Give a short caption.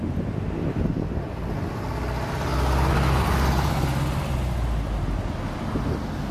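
Street traffic: cars driving past close by.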